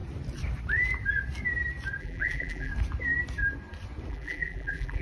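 A person whistling a short tune, starting about a second in: a string of quick notes, a few sliding up into a held note.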